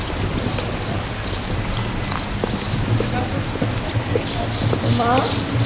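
Outdoor ambience: faint voices of people, clearest near the end, over a steady low hum, with scattered light clicks and taps.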